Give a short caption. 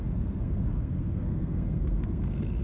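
Steady low rumble of a Boeing 737-800's CFM56-7B engines and the airflow over the airframe, heard inside the cabin at a window seat over the wing during the approach.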